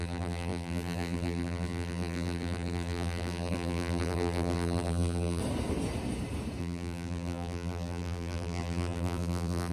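Coal hopper cars of a passing BNSF freight train, their wheels running over the rails in a loud, steady rush of noise that swells a little midway.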